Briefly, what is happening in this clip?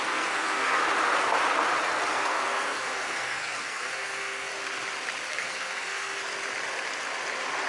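Steady outdoor water hiss, like water washing against a concrete seawall.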